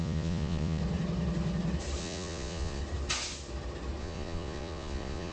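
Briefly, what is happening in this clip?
Diesel freight locomotives idling while stopped, with a steady low engine drone.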